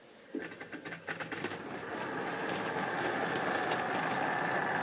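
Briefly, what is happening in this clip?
Model railway train of tank wagons running past on the layout track.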